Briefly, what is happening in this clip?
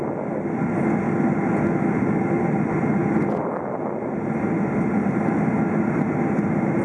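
Cabin noise of a Boeing 777-300ER on approach: a steady drone of airflow and its GE90 turbofan engines, with faint steady tones running through it and the level dipping briefly a few times.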